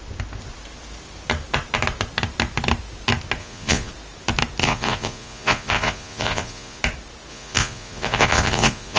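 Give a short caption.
Small magnetic balls clicking as a chain of them is wound into a hollow cylinder, each ball snapping onto the ones below.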